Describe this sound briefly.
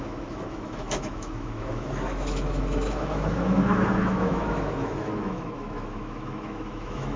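Ford 550 backhoe's diesel engine running, its pitch rising and falling several times as the machine works, with scattered knocks.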